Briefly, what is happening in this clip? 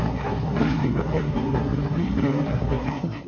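Electrolux 9 kg tumble dryer running on its denim programme: a steady motor hum with the drum turning the load, and occasional sharp clicks.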